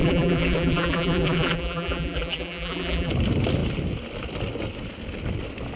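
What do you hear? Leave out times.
Wind buffeting the microphone.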